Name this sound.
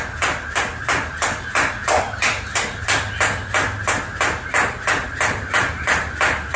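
jump rope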